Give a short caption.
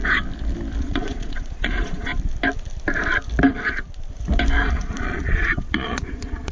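Water sloshing and bubbling against an underwater camera while a diver handles a speared Atlantic bonito.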